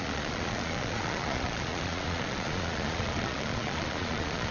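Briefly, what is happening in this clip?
Steady rushing noise, even throughout.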